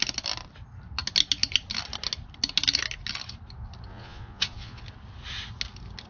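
Bursts of sharp metallic clicks and rattles from a timing belt and camshaft sprockets being worked by hand on a 1996 Mitsubishi Montero's 3.5 dual-overhead-cam engine, with the sprocket under spring tension from the belt. The clicks come in several short clusters, then a single click near the end.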